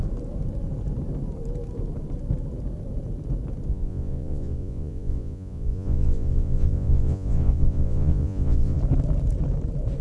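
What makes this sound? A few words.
ambience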